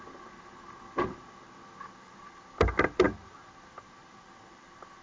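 Three loud, sharp thumps in quick succession about two and a half seconds in, after a lighter single knock, inside the cab of a moving fire truck over its steady hum.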